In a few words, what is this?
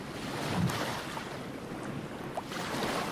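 sea waves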